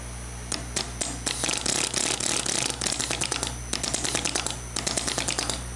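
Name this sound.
actuators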